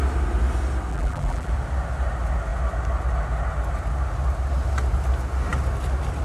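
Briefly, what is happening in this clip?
CSX coal train rolling past.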